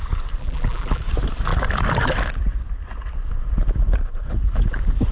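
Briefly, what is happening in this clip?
Breaking surf and water splashing and sloshing right at the microphone of a board-mounted camera riding through whitewater, over a constant low rumble of wind on the microphone.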